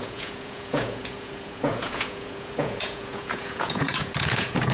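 Irregular sharp clicks, one about every second over the first three seconds, then a quick cluster of louder knocks and rubbing near the end, over a faint steady hum.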